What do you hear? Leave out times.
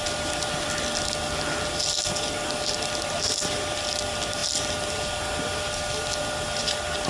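Steady hiss and faint hum on a camcorder's microphone.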